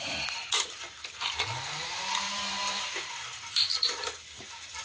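Two sharp clacks, a few seconds apart, as empty plastic engine-oil bottles and caps are handled and set down on a concrete ledge. Between them a low hum rises in pitch, holds briefly, then falls away.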